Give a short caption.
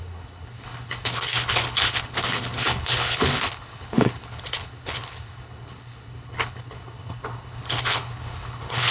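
Plastic shrink wrap being torn off a boxed Blu-ray collector's edition and crumpled in the hands, crinkling in two long spells.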